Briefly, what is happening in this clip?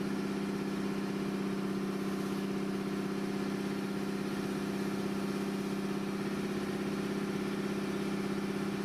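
Outrigger boat's engine running steadily at a constant speed, a continuous drone with no change in pitch.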